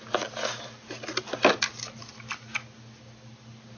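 Light clicks and rustles of a plastic TrackMaster toy engine being handled and turned over, busiest in the first two seconds and then quieter.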